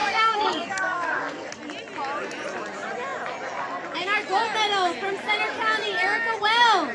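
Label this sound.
people talking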